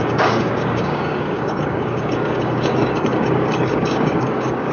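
Steady engine and road noise, with one sharp click about half a second in.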